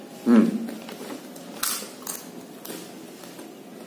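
Crisp crunches of a dried gadung (wild yam) chip being bitten and chewed, two or three of them near the middle, after a brief vocal sound about half a second in.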